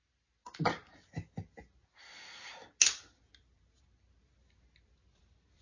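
A few short clicks and knocks from hands handling a round neodymium fishing magnet and its metal fittings, then a brief scraping sound and one sharp click about three seconds in.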